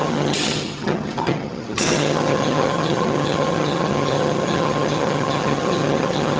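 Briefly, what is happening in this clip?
Electric pastry dough sheeter running with a steady mechanical hum as its conveyor belts move the dough.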